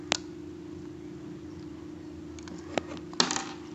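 Small sharp plastic clicks from the front winch of a Lego Technic Jeep Wrangler model being handled as its string is pulled out. There is one click, then a quick run of clicks about three seconds in, over near silence with a faint steady hum.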